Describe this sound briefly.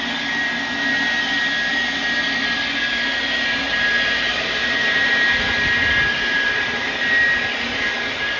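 Electric motor of a high-shear mixer disperser starting abruptly and running at high speed with its shaft in a bucket of water: a steady high-pitched whine.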